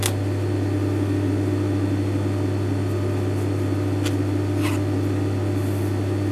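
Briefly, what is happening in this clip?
A steady low electrical hum that does not change, with a few faint clicks as the fabric is handled. No stitching is heard.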